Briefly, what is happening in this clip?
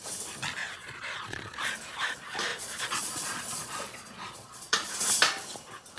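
Micro exotic bully dogs play-fighting, with short barks and yips, and the wire playpen rattling with sharp irregular clanks as they bump into it.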